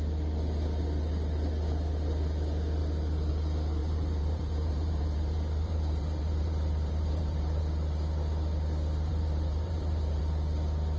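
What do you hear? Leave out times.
Engine of a 1959 26-foot steel trawler running steadily under way: a constant deep hum, with the wash of the boat's wake over it.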